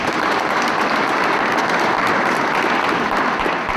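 Audience applauding, a dense steady patter of many hands that fades out near the end.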